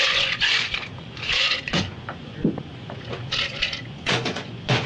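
Metal cocktail shaker being poured out and handled at a bar counter: short, irregular bursts of ice rattling and liquid splashing, with a couple of sharp knocks a little past the middle.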